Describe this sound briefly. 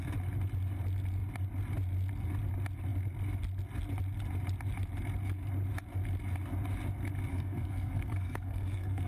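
Steady, loud low rumble of riding noise picked up by a seat-post-mounted GoPro Hero 2 in its housing on a moving bicycle: road vibration and wind buffeting the microphone.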